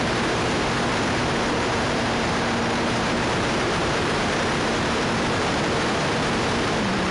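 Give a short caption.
Motor and propeller of a radio-controlled model plane humming steadily under a heavy rush of wind noise on the onboard camera's microphone. The hum's pitch steps down and up a few times as the throttle changes.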